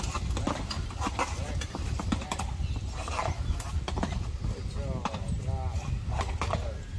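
Iron-shod hooves of a harnessed pair of Friesian horses clopping irregularly on brick paving as they shift and step in place. A horse whinnies briefly past the middle.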